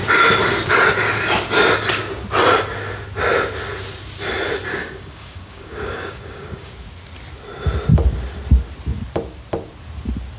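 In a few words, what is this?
breathing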